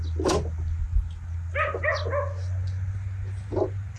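A dog whining softly in a few short, high, pitched notes about two seconds in. A single sharp knock about half a second in is the loudest sound.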